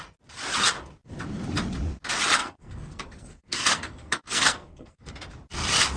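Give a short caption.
Galvanized steel drywall studs and tracks clanking and scraping as they are handled and fitted into a cabinet frame, with short bursts of a cordless drill driving screws into the metal. Many short, sudden sounds in quick succession, broken off by abrupt gaps.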